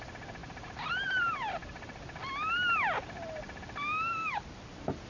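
Newborn kitten mewing: three high, thin calls about a second and a half apart, each rising and then falling in pitch, followed by one short tap near the end.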